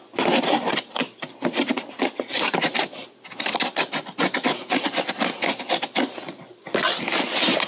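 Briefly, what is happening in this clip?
A taped cardboard box being picked, scraped and torn at by hand: irregular scratching, tearing and crinkling.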